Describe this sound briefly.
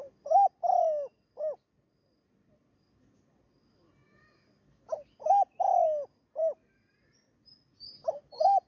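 Caged decoy spotted dove cooing.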